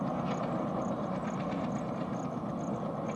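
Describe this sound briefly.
Distant ALCO diesel locomotive and its passenger coaches running, a steady rumble that slowly fades as the train draws away.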